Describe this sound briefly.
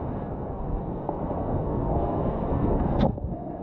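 Whitewater rushing around a kayak as it runs a granite slide rapid, heard close from a camera on the boat, with a low rumble of wind and water on the microphone.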